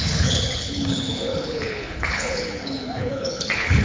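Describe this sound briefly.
Basketball game in a gym: the ball bouncing on the hardwood floor amid players' indistinct voices, echoing in the large hall.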